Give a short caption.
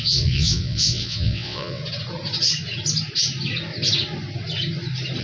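Birds chirping over and over in short, high-pitched chirps.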